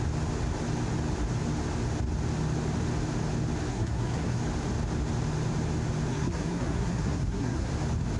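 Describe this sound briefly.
Steady low rumble and hum inside a stopped vehicle's cabin, its engine idling.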